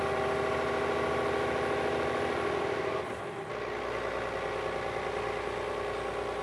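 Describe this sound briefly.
Volvo B12B bus's 12-litre inline-six diesel (DH12E) idling steadily while parked.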